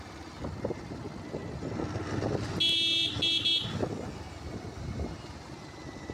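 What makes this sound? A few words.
vehicle horn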